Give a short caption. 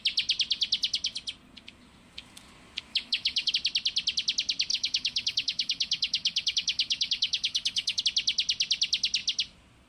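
A small songbird calling in rapid, even trains of high clicking chirps, a dry rattling "klik-klik" call. Four long runs.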